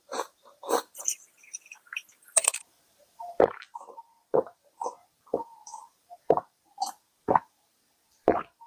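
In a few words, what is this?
apple eating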